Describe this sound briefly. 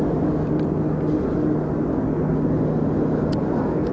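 Two Sikorsky VH-3D Sea King helicopters, Marine One and its decoy, flying in to land.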